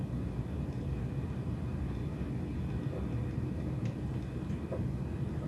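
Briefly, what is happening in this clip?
Inside a TGV passenger car, the train running with a steady low rumble and a few faint light clicks.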